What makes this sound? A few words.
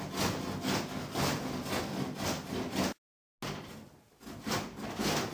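hand saw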